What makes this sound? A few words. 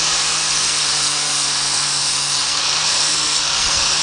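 angle grinder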